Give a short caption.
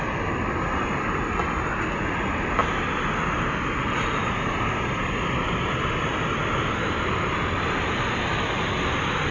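Steady, unchanging rush of a large waterfall.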